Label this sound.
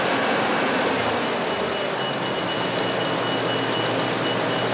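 truck engine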